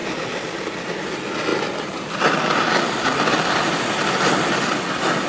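Gas torch flame hissing steadily as it melts small scraps of gold on a soldering block, growing louder about two and a half seconds in.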